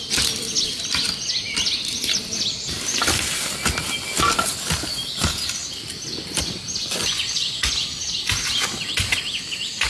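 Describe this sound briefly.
A hoe chopping into burnt, ashy hillside soil, irregular knocks one after another.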